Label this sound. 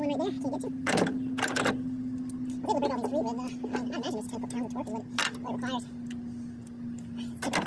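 power tool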